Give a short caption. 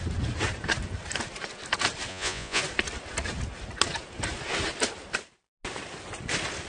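Dry cut branches and twigs of a Japanese apricot tree crackling and rustling as they are handled and pulled through brush, with footsteps in dry grass: faint, irregular snaps and clicks.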